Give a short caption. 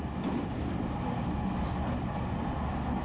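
Interior running sound of a JR Central 315 series electric train travelling at speed: a steady rumble of wheels on rail, with a few brief knocks.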